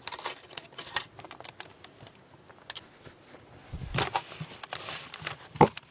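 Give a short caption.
Metal tweezers clicking and scraping against the plastic hull of a ship model as masking tape is peeled off and crumpled, in short irregular bursts.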